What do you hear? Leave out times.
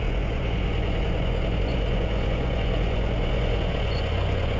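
Tractor diesel engine running steadily at low revs, with small rises and falls in level.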